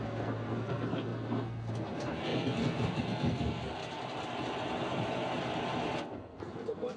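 Boat's outboard motor humming, which cuts out about one and a half seconds in; then a loud rough grinding scrape for about four seconds that stops suddenly, the hull running aground on the shallow riverbank.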